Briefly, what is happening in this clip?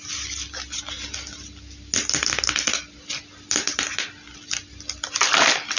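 Plastic toy building bricks and parts clattering and clicking as they are picked up, handled and set down, in irregular bursts.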